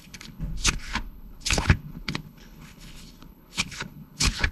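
A small deck of 26 oracle cards being shuffled by hand, the cards sliding and tapping against each other in a string of short, unevenly spaced strokes.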